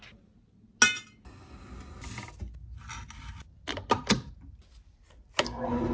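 Workshop handling sounds: a sharp metallic clank about a second in, then a quick run of clicks from a one-handed bar clamp being squeezed tight onto an aluminium pedalboard frame around four seconds in. Near the end a drill press runs briefly, drilling into the frame.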